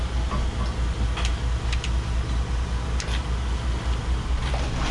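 Fishing boat's engine running with a steady low rumble. A few short scrapes and clicks come from a halibut being cleaned by hand on the deck's cleaning table.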